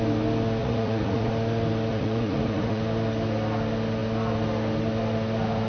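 A GT race car's engine idling steadily, its pitch holding level as the stationary car waits to launch.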